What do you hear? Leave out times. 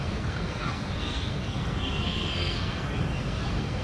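Outdoor ambience of birds calling here and there over a steady low rumble.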